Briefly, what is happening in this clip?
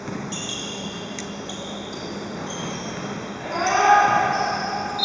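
Basketball sneakers squeaking on a hardwood gym floor as players cut and stop.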